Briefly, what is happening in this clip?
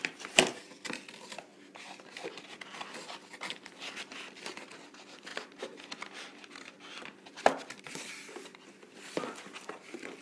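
A router's cardboard box and plastic packaging being opened and handled: rustling, crinkling and tearing of cardboard and plastic, with scattered sharp knocks and clicks. A faint steady hum runs underneath.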